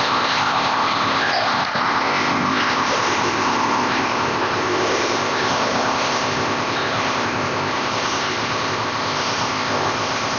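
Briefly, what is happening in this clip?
Truck-mounted mobile crane's engine running steadily.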